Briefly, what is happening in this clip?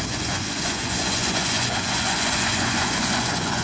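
New Holland combine harvester working under load while cutting rapeseed.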